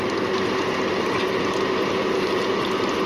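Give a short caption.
Steady hiss with a faint hum, even and unchanging, with no distinct knocks or calls.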